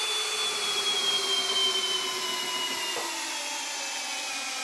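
Flex 24V brushless hammer drill on low speed driving an auger bit down through stacked lumber. The motor whine falls slowly in pitch while it bores.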